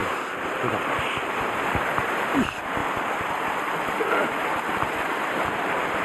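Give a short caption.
Steady rush of a mountain stream tumbling over boulders in small cascades.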